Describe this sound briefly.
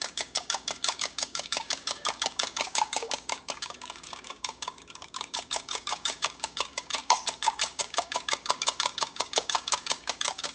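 Wire whisk beating eggs in a glass measuring cup.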